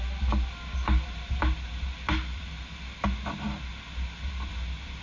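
Kitchen knife chopping tomatoes on a wooden chopping board: irregular knocks of the blade striking the board, roughly one every half second, the sharpest about two seconds in.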